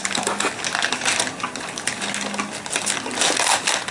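Paper wrapper of a shawarma crinkling in the hands while people bite and chew, a run of small crackles and clicks that grows busier in the second half.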